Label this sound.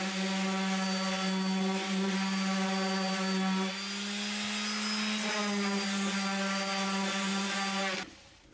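miter saw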